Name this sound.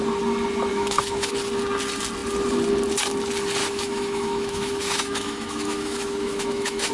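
plastic bag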